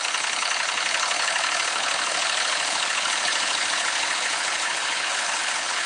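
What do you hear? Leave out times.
Doll 365/1 twin-cylinder live-steam model engine running, with a fast, even mechanical clatter and steam hiss.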